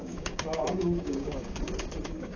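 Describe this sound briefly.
Domestic pigeons cooing in a loft, low wavering calls repeated through most of the stretch.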